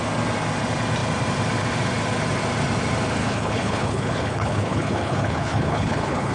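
Car engine idling steadily, with one short click a little past halfway through.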